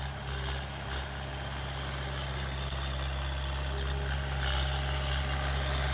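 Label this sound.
bulldozer engine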